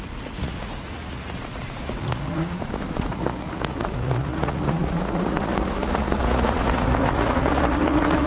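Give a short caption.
Lyric Graffiti electric bike's motor whining as it accelerates from a stop.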